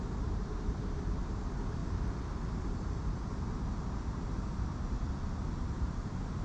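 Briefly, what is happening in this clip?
Steady low rumble of distant vehicles.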